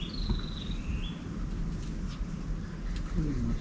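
A wild bird calling a short whistled phrase of two or three stepped notes, repeated about once a second, over a steady low rumble.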